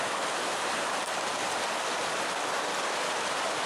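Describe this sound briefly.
Steady, even rush of falling and running water from a desert-canyon waterfall and its creek, with no let-up.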